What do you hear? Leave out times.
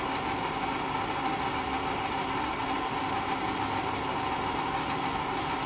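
Danfoss electric valve actuator's motor and reduction gearbox running with a steady hum as it drives the valve stem toward the position set by a 12 mA control signal. This is the actuator stroking normally, testing good after repair.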